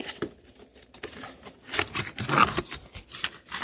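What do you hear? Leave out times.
Cardboard box being opened by hand: flaps pulled apart, scraping and tearing, with rustling of the packaging inside, in irregular bursts.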